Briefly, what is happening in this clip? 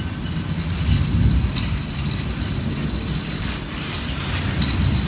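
Approaching thunderstorm at night.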